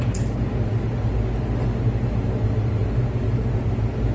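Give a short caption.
Scattered metallic clinks and clicks of a socket ratchet on the 27 mm ARP crank bolt as it is fitted into an LS engine's harmonic damper and turned in by hand.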